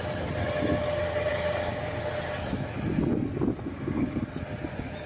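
Kubota DC-93 rice combine harvester running while cutting and threshing rice: a steady mechanical rumble with a faint, steady whine above it.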